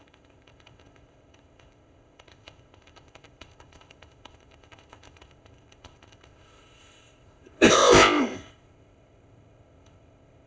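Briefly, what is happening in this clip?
Computer keyboard typing: light key clicks in quick runs.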